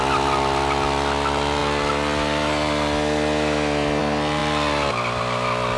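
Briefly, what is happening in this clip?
A Suzuki DR-Z400SM supermoto's single-cylinder four-stroke engine is held at high revs for a long stationary burnout, its rear tyre spinning and smoking on the asphalt.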